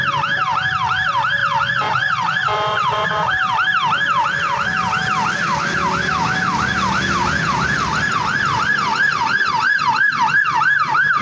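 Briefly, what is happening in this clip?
Police car siren in a fast yelp.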